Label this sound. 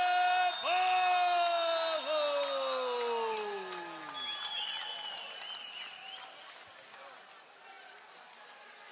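announcer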